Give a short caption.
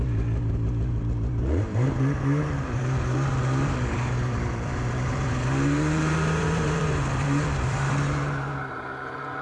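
Turbocharged Polaris 850 snowmobile engine running under way.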